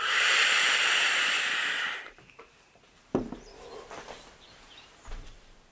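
A draw on a rebuildable dripping atomizer (RDA) vape: a steady rushing hiss of air pulled through its airflow, lasting about two seconds. A knock follows about halfway through, then quieter rustling and bumps of movement.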